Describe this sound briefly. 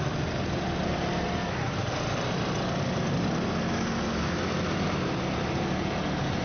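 Motorcycle engine running under the rider, mixed with the steady noise of surrounding city traffic of cars and scooters.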